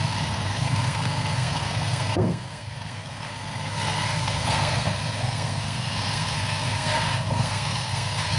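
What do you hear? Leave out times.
Rice noodles stir-fried in a metal wok over a gas burner: light frying sizzle.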